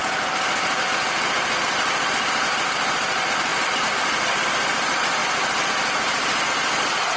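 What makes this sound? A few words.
sawmill engine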